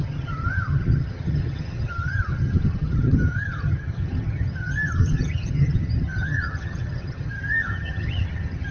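A bird repeats a short whistled call that rises then drops, about eight times, roughly once a second, with a few faint higher chirps from other birds. Under it runs a louder, uneven low rumble.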